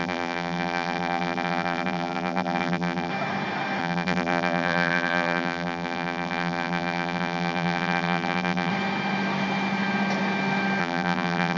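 Steady machinery drone: a constant low hum with several steady high-pitched whining tones over a hiss, and a brief clatter about four and a half seconds in.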